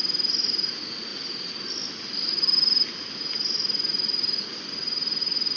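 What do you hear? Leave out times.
Crickets trilling at night.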